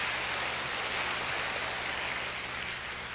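Audience applause, slowly dying away.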